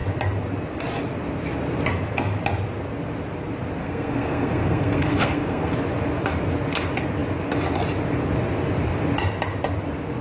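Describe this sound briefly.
Metal spoon stirring a thick stew in a stainless steel pot, scraping and clinking irregularly against the pot's side and bottom.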